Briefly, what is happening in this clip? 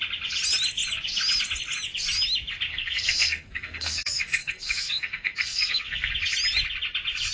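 A bird-lure recording of a noisy crowd of small songbirds.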